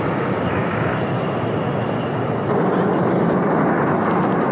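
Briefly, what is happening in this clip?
Distant Shinkansen high-speed train running along an elevated viaduct.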